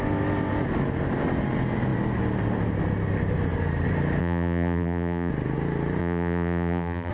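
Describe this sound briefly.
Racing ride-on lawn mower's engine heard close up from on board, running hard around a dirt track: its pitch climbs as the mower accelerates and drops back as it slows, several times over.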